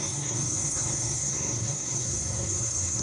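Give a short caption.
A steady, high-pitched insect chorus runs throughout. A metal spoon clinks against a ceramic soup bowl a few times.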